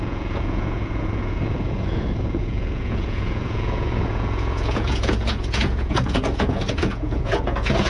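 Steady low hum of the fishing boat's engine. From about four and a half seconds in, a cluster of sharp knocks and clatter sounds as a large eel is handled down into the boat's fish hold.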